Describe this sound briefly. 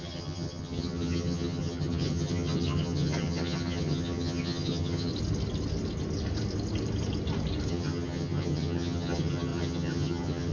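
Water running steadily from a tap into a sink or basin.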